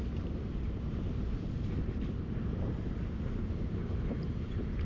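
Wind buffeting the microphone, a steady uneven low rumble with faint outdoor hiss above it.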